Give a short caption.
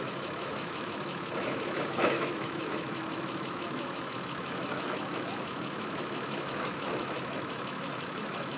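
2007 Saturn Vue's 3.5-litre V6 idling steadily.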